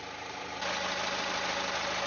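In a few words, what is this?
car crushing toys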